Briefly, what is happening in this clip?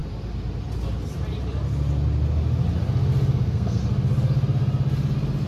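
Interior of a 2019 New Flyer XD60 articulated bus under way.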